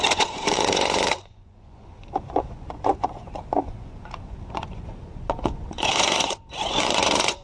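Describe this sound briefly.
Ryobi cordless impact wrench hammering on wheel lug nuts in short bursts.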